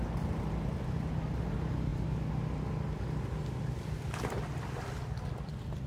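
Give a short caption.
Floodwater flowing through the flooded forest: a steady low rush.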